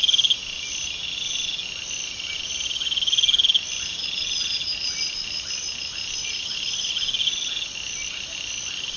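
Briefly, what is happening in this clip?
Crickets chirping steadily in regular high-pitched bursts, over a fainter continuous insect trill.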